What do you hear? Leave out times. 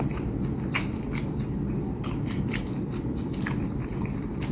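A person chewing cooked shrimp close to the microphone: irregular wet mouth clicks and smacks, over a steady low hum.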